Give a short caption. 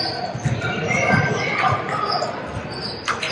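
Youth basketball game on a gym court: sneakers squeaking on the floor.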